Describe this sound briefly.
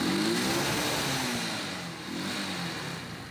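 50cc moped engine being revved on the throttle several times, its pitch rising and falling between revs. It runs cleanly without misfiring on its substituted Honda Biz 125 CDI ignition.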